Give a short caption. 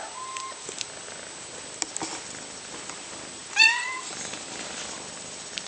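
Domestic cats purring as the mother nurses her newborn kittens.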